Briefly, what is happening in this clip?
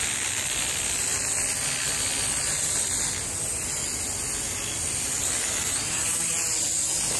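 Ares Ethos QX 130 micro quadcopter's four electric motors and propellers, a high-pitched buzzing whine that grows louder as it flies in close.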